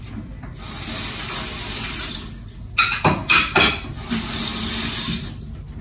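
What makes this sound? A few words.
water tap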